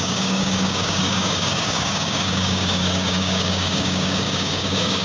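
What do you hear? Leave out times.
Kubota rice combine harvester running steadily as it cuts and threshes standing rice: a constant low engine hum under the churning of its machinery.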